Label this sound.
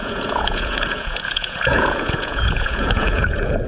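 water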